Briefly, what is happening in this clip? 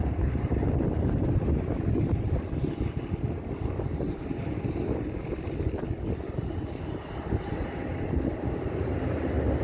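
Wind buffeting the microphone over a low airport rumble.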